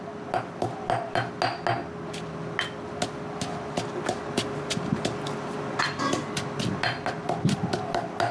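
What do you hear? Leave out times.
Stone pestle pounding chili paste in a granite mortar.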